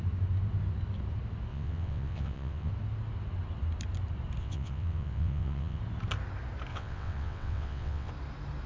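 Scattered light metallic clicks and clinks of outboard carburetor parts being handled and fitted by hand, over a steady low rumble.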